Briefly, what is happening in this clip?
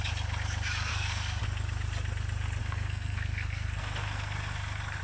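Takeuchi TB235 compact excavator's diesel engine running.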